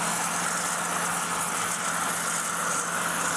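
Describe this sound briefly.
Radio-controlled scale model helicopters running, one of them an Agusta A119 Koala model: a steady high whine over a steady low rotor hum.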